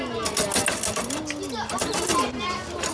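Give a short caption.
Children's voices talking and calling out.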